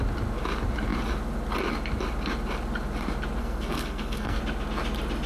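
Crunchy chewing of chalky freeze-dried ice cream sandwich, with irregular crisp crackles as the pieces are bitten and chewed.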